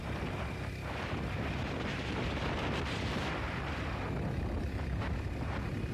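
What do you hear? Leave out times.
Steady wind buffeting the microphone of a phone carried on a moving vehicle, with a low rumble from the ride beneath.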